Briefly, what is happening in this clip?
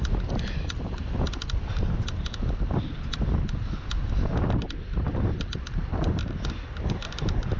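Headwind buffeting the microphone of a bicycle rider's camera, a loud, continuous low rumble.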